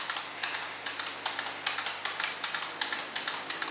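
Computer keyboard keys tapped in a quick, even run of about five clicks a second: single digits and the Enter key typed over and over to answer a program's input prompts.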